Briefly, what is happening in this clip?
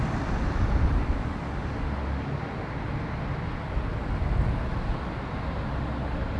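Bus engines in street traffic.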